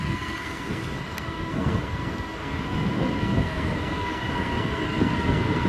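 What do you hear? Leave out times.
ÖBB Vectron electric locomotive hauling an empty autorack train as it approaches: a steady two-tone electric whine that sinks slightly in pitch, over a low rumble that swells several times.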